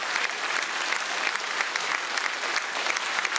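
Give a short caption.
Audience applause: many people clapping steadily, without a break.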